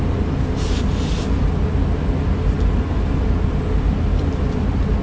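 A steady low rumble of background hum, with one short scratch about half a second in: a pencil drawn along a steel rule across a wooden guitar top.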